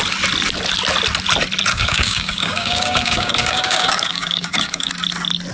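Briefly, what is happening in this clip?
Water trickling and splashing lightly, with scattered light clicks and knocks.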